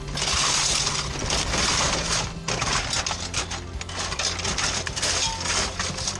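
Shop rubbish being rummaged through by hand in a metal bin: clear plastic packaging and wire display pieces rustling, crinkling and clattering in repeated bursts, over a steady low hum.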